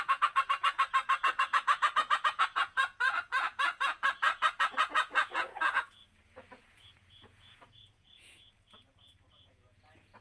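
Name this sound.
chicken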